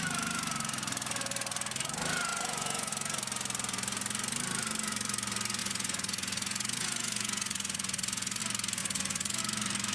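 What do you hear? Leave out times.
Racing ride-on lawn mower's engine running hard as it climbs a steep grass slope, its pitch wavering slightly under load.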